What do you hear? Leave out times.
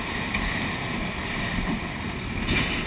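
Water rushing and splashing along the hull of a sailboat moving fast under spinnaker, with wind buffeting the microphone.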